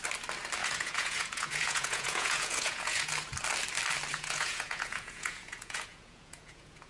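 Small plastic bags of diamond-painting drills crinkling and rustling as they are handled and counted, dying away about five and a half seconds in.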